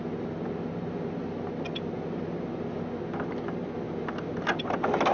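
A steady low hum. About four and a half seconds in, an HP OfficeJet Pro 6978 printer starts a copy job with a run of clicks and then a short burst of mechanical whirring.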